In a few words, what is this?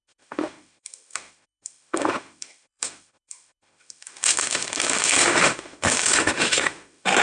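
plastic packaging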